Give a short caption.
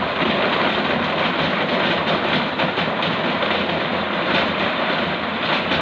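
A dump truck's load of river boulders pouring out of the tipped bed and tumbling down a stone embankment.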